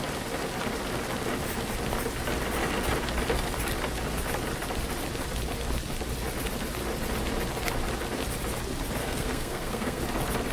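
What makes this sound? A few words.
rain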